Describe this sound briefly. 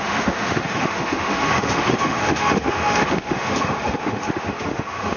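Union Pacific freight train passing behind several diesel locomotives, with a steady rumble and wheels clicking over the rail.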